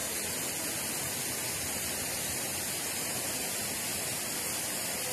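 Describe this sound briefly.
Small waterfalls falling over rock into pools: a steady, even rush of water.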